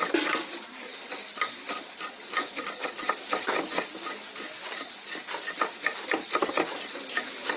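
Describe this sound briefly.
Knives chopping fresh mustard greens on a wooden board laid over a steel tub.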